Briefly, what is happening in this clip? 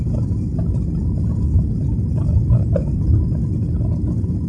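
Steady low rumble of a jet airliner's engines and rushing air, heard from inside the passenger cabin during the climb after takeoff, with a few faint clicks.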